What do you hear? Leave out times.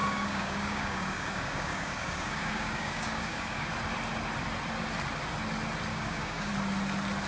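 Diesel earthmoving machinery (loaders and a dump truck) running steadily.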